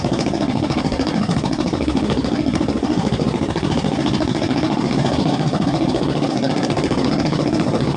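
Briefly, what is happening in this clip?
Antique John Deere two-cylinder tractor engine pulling hard under load against a weight-transfer sled, running at a steady pitch and growing gradually louder as it comes closer.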